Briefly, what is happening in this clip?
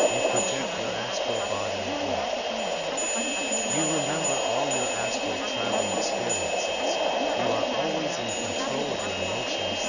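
Ambient meditation soundscape of scattered high, twinkling chime-like tones over a steady high hum, with a low, wavering layer underneath.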